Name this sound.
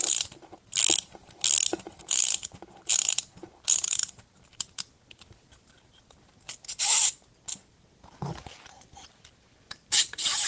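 wind-up toy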